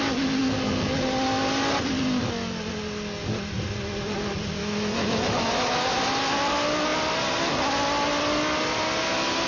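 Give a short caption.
Pescarolo 01's Judd V10 race engine heard onboard.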